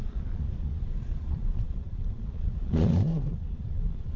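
Low, steady road and engine rumble of a car moving slowly, heard from inside the cabin. About three seconds in there is one brief, louder sound.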